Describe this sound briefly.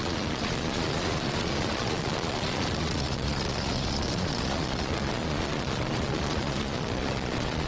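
Loud, steady rush of wind on a handlebar-mounted microphone at highway speed, mixed with the running V-twin engine of a Yamaha Road Star cruiser motorcycle.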